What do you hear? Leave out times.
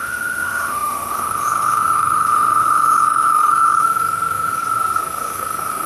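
Night chorus of crickets and other insects: a loud continuous trill.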